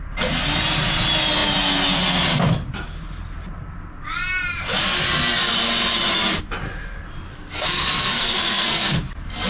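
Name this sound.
cordless drill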